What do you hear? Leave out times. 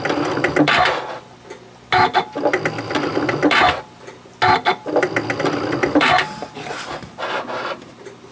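Janome Continental M7 Professional sewing machine stitching in short runs of a few stitches, with clicks and brief pauses between them as the fabric is pivoted around a curve.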